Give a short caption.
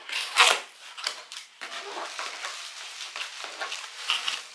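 Bubble wrap and plastic packaging rustling and crinkling in the hands as a parcel is unwrapped, with many sharp crackles and the odd knock of cardboard.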